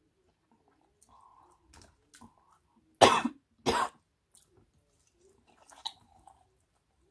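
A woman coughs twice in quick succession, a little over half a second apart, about two and a half seconds in. Faint chewing and mouth sounds come before and after the coughs.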